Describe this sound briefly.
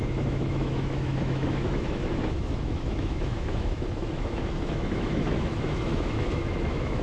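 90 hp Mercury outboard motor on a 3-blade 16-pitch propeller running hard and climbing toward wide-open throttle, from about 4,000 to nearly 6,000 rpm. Its pitch rises.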